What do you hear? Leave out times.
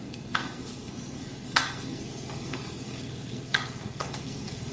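Kitchen knife slicing a cooked chicken breast on a plastic chopping board.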